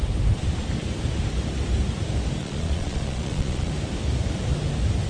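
Steady outdoor wind noise: an even hiss with a light low rumble of wind on the microphone.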